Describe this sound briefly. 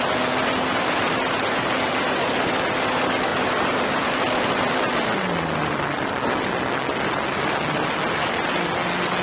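Wind rushing over the microphone of a camera mounted on a flying RC P-51 Mustang model, with the steady hum of the model's motor and propeller underneath.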